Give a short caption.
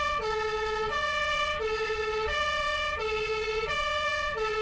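Two-tone fire engine siren (German Martinshorn) sounding loudly and continuously.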